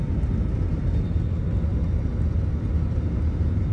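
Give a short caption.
Airbus A320 cabin noise from a seat over the wing while the jet moves on the ground: a steady low rumble of the engines and wheels.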